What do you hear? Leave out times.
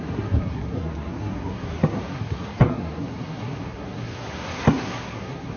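Aerial firework shells bursting: about six booms at uneven intervals, over a steady background hiss.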